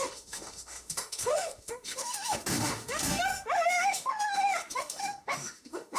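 Dogs giving excited greeting calls: a rapid run of high-pitched whines and yelps that rise and fall, mixed with short sharp barks.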